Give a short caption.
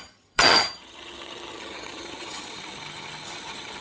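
Jeweller's gas torch hissing steadily.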